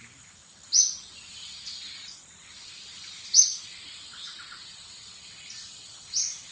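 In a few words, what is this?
bird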